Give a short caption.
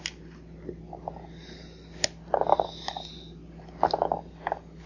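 Plastic toy scissors snipping Play-Doh hair strands: scattered sharp clicks and short soft crackling snips, faint, with quiet gaps between.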